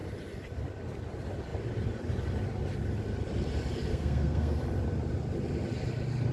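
Steady low rumble of a running motor over outdoor background noise, growing slightly louder toward the end.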